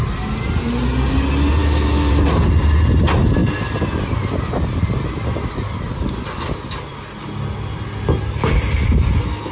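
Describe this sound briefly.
McNeilus rear-loader garbage truck running a packer cycle: the Mack MRU's engine revs to drive the hydraulics, with a whine that rises and falls as the packer blade sweeps and compacts the load. Several loud knocks and hisses come from the moving packer mechanism.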